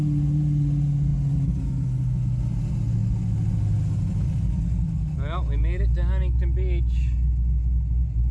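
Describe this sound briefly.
GTM supercar's engine heard from inside the cabin while driving. Its note climbs and falls with the throttle.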